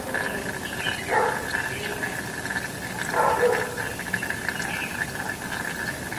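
Two short, faint animal calls, one about a second in and another about two seconds later, over a faint steady high-pitched hum.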